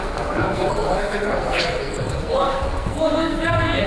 Huangpu District, Shanghai - Erection of walls
Construction workers are arranged exhibition, the third floor, The museum exhibition is arranged, Binaural recording, Zoom H6+ Soundman OKM II (Power Station of Art 20131129-1)
Huangpu, Shanghai, China, 29 November